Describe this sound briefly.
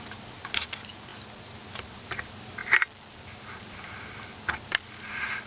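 Handling noise of a rifle-mounted scope camera: scattered clicks and scrapes over a steady low hum.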